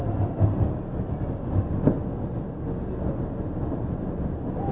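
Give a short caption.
Onboard running noise of a Yui Rail 1000-series monorail car, a steady low rumble as it travels on its rubber tyres along the guideway.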